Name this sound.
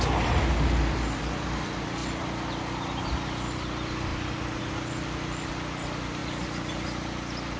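boat engine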